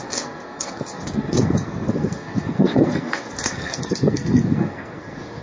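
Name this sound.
machinery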